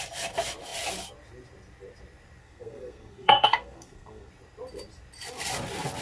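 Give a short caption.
Stiff plastic bristles of a suction-cup glass-washing brush scrubbing inside a drinking glass as it is worked up and down on them, in two bouts of rapid rubbing strokes.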